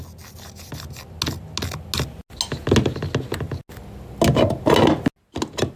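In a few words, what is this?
wax warmer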